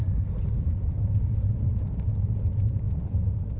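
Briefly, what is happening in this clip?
Steady low rumble of wind buffeting the microphone and tyres running on the road while cycling.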